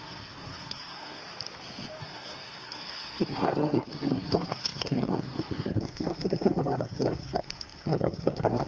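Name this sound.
wind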